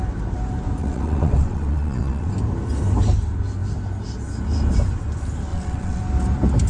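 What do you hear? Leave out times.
Road noise inside the cabin of a moving car: a steady low rumble of tyres and engine.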